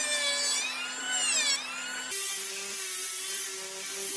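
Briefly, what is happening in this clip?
Woodworking power tools running on wood, each with a steady motor whine.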